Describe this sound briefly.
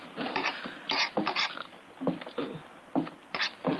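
Someone eating beans hungrily.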